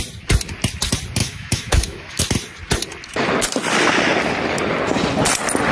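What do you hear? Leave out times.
Suppressed 7.62 mm M110A1 semi-automatic rifles firing on a range.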